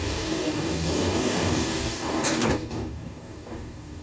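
Elevator car doors sliding shut under the door operator, ending in one loud thud as they close about two and a half seconds in.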